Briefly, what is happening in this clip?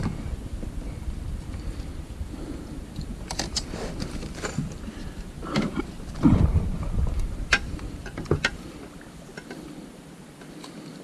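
Handling noise of a landing net and gear in a fishing kayak as a snook is worked free of a lure: scattered clicks and knocks.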